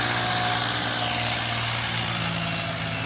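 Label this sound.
tractor engine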